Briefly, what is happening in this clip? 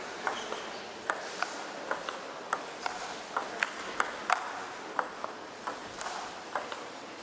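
Table tennis ball clicking off bats and table in a long rally.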